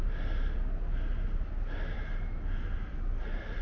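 A man breathing hard close to the microphone, quick breaths in and out repeating every half second or so, winded from climbing a long flight of steps. A steady low wind rumble on the microphone runs underneath.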